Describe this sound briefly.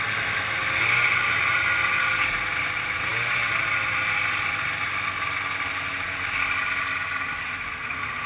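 Ski-Doo Grand Touring snowmobile's two-stroke engine running under way, its pitch rising and falling with the throttle.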